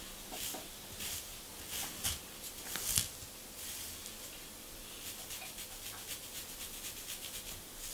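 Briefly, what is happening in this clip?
Fine-tooth plastic comb scratching over a dry, dandruff-flaked scalp through short coarse hair: a continuous run of quick, crisp scratches, with a few louder strokes as flakes are scraped loose.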